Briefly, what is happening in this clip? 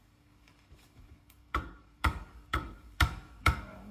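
Hafted greenstone adze (toki pounamu) chopping into a tōtara wood block across the grain.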